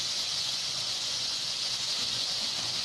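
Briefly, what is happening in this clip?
Marinated beef slices sizzling steadily in their sauce on a hot flat griddle plate.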